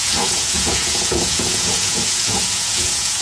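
Sliced gourd and egg sizzling in a metal karahi while a wooden spatula stirs and scrapes through them, about two strokes a second.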